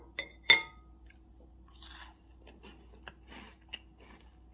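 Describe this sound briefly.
Close-up eating sounds of crisp baked sweets: a cinnamon walnut cookie, a chestnut scone and a chocolate chip cookie broken by hand, bitten and chewed. They make a run of crisp crunches and clicks.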